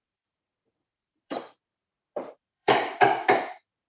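Knocks and clatter of cookware: two lighter knocks, then three loud ones in quick succession.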